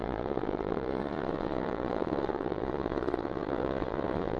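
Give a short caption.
A formation of military helicopters flying overhead, their rotors and engines making a steady, dense rumble that holds at an even level throughout.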